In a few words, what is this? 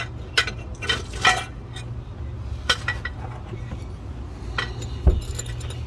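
hand tools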